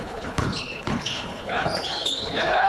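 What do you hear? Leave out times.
Basketball dribbled on a hardwood gym floor during play, echoing in the hall, among spectators' and players' voices.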